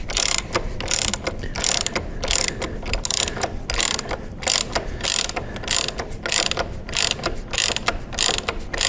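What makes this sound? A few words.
ratchet wrench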